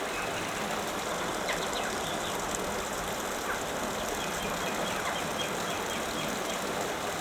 Tyne Steps Garrigill, Alston, UK - Tyne Steps
In Garrigill there is a bridge over the River South Tyne and down below there is a wee sitting area. Which were designed by Peter Lexie Elliott circa 2000. Bit tricky to get down to, so please don't try when wet. And in typical country side style, shortly after I hit record a farm vehicle comes driving over the bridge. You can hear in the recording, with binaural microphones, that I'm moving around having a look under the bridge from the steps.
North West England, England, United Kingdom, 27 March 2022, ~18:00